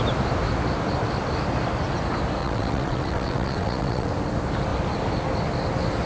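Outdoor ambience: a steady low rumbling hiss, with a faint high chirp repeating about four times a second throughout.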